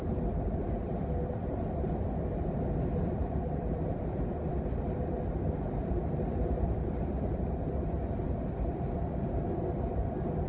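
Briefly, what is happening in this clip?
Car driving at motorway speed, heard from inside the cabin: a steady, unchanging rumble of tyres and engine.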